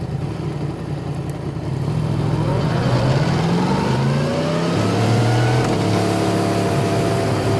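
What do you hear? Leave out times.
Yamaha MT-10's crossplane inline-four running low.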